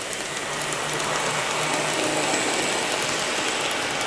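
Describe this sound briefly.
Kato Super Chief model train running on the layout track.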